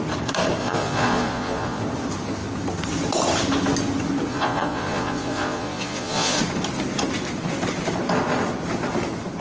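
Scattered metallic clicks and clinks of a socket and long bar being worked on a seat-belt anchor bolt that is stuck tight with thread locker. The sharpest clink comes a little over two and a half seconds in.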